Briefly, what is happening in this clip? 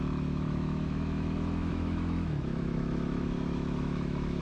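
Off-road motorcycle engine running steadily as the bike rides along.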